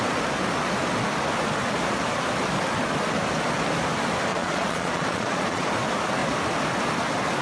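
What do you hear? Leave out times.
Shallow river running over rocks in a riffle.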